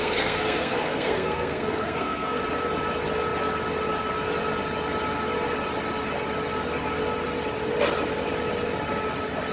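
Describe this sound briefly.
Liebherr LTM 1300 mobile crane running under load as it hoists a cooling-tower cell.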